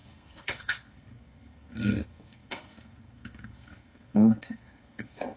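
A few light clicks and taps from small plastic craft clips being removed from a paper card as it is handled, with scattered fainter ticks afterwards.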